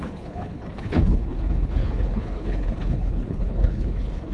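Low, steady rumble aboard a fishing boat at sea. It swells about a second in, starting with a short knock.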